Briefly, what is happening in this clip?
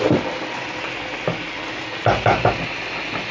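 Potato and eggplant chunks sizzling in a large metal pot, cooking in the liquid the eggplant has released, while a wooden spatula stirs them and scrapes the pot.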